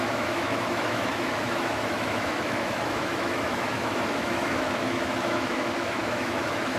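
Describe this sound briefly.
Steady machine drone in a chassis-dyno room, with a few constant hums and no change in pitch or level: no rev run is under way.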